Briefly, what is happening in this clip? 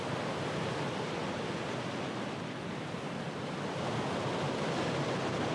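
Ocean waves crashing on rocks.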